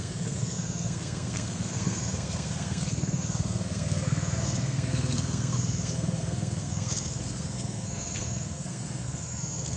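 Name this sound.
motorcycle traffic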